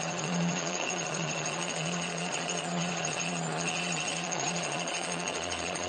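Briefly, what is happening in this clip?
Milling machine end mill cutting a steel workpiece: a steady, rough chattering cutting noise over the hum of the machine.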